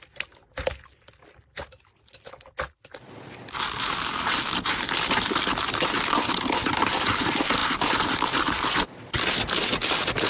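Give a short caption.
Slime being squeezed, poked and stretched by hand, making small wet clicks and pops.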